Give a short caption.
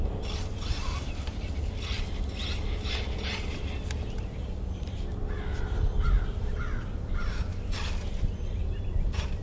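Irregular mechanical clicking and rattling from a small mechanism, some clicks in quick runs, over a steady low rumble.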